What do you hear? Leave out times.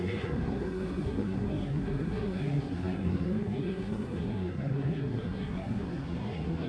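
Dirt-track race cars running laps together, their engines a steady drone that swells and eases as the field goes around.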